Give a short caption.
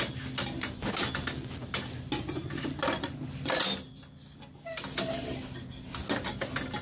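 Sheet-metal front panel of a Weil-McLain gas boiler being handled and fitted back on with its screws.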